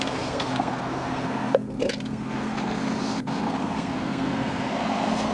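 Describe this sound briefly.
Steady rush of passing highway traffic.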